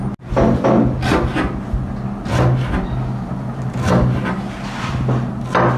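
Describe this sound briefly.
Kitchen knife chopping on a plastic cutting board.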